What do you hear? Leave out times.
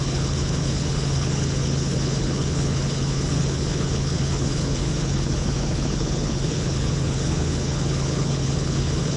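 Helicopter in steady flight: a loud, unchanging drone of engine and rotor with a strong low hum and no change in pitch.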